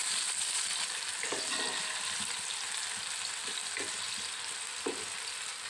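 Sliced onions sizzling in hot oil in a metal pot as they fry toward light golden, stirred with a wooden spatula that knocks against the pot now and then. The sizzle slowly gets quieter.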